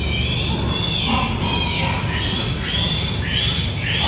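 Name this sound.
piglet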